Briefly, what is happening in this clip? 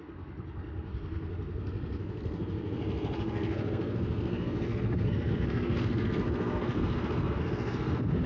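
Three diesel locomotives running coupled as light engines (4917, 4904 and CLP9) approaching, their engines running with a low, steady rumble that grows steadily louder as they draw near.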